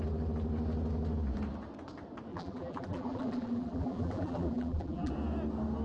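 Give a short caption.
Moto2 race bike's Triumph three-cylinder engine idling steadily.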